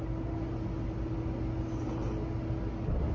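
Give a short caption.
Steady low mechanical hum with one constant tone.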